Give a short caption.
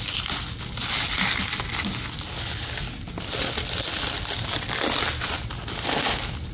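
Clear plastic shrink-wrap being torn and peeled off a cardboard box by hand.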